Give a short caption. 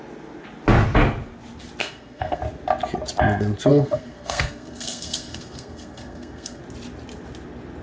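Scattered knocks and clatters of a chef's knife, garlic cloves and kitchenware on a wooden cutting board and counter while garlic is peeled by hand, with light rustling of the papery garlic skins between the knocks.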